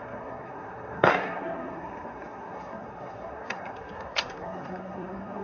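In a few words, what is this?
shotgun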